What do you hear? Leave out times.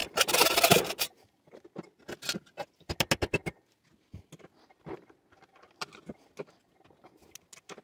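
Metal scraping and rattling from a General Electric air conditioner being taken apart for scrap.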